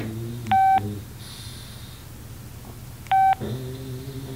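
Old flip phone's key tone beeping twice, two short beeps about two and a half seconds apart, as a button is pressed to step to the next stored picture. A faint low hum lies underneath.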